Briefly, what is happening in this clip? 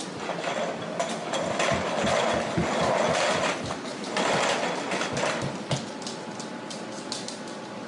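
Plastic baby walker rolling on a hardwood floor: its wheels rumble and clatter, with scattered knocks.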